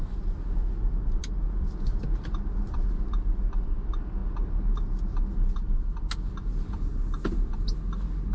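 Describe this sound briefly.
Steady tyre and road rumble heard inside the cabin of a 2021 Audi Q5 at town speed, with a low hum from its 2.0-litre turbocharged four-cylinder.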